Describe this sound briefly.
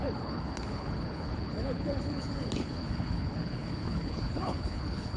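Sharp cracks of baseball infield practice, a bat hitting grounders and balls smacking into gloves, a dozen or so spread irregularly at a distance.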